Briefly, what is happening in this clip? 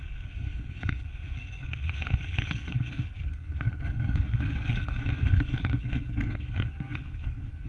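Car driving on a gravel road.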